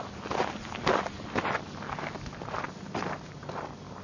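Footsteps of two hikers crunching on a loose gravel track as they walk past and away, about two steps a second, loudest in the first second and a half and fading after.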